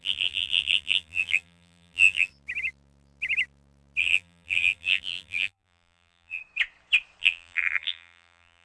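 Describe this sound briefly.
Bird calls: rapid series of short, high chirps and trills, repeated in about six separate bouts that start and stop abruptly, with dead silence between them.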